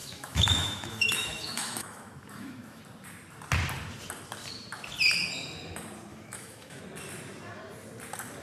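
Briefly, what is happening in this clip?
Table tennis rallies: the plastic ball clicking sharply off bats and table in an echoing sports hall, with voices around.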